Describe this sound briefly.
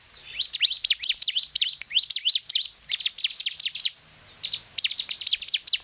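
Bar-winged prinia (ciblek) singing in full voice.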